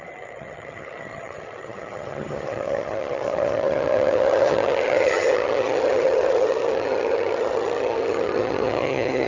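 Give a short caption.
Stadler FLIRT (VR Sm5) electric commuter train passing at speed.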